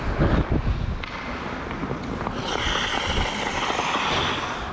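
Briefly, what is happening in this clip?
Sounds of a 3-on-3 game in play: scattered sharp knocks and scrapes over a constant noisy background.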